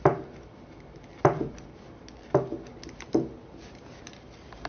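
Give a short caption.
Knitting needles clicking against each other as stitches are knitted.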